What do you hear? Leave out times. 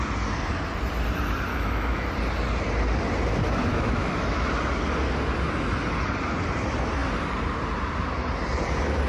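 Steady city road traffic: a continuous wash of passing cars' engines and tyres. One vehicle passes louder.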